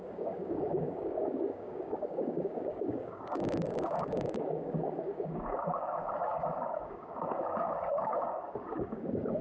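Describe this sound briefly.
Muffled underwater noise picked up by a GoPro in its waterproof housing, with scattered small clicks and knocks.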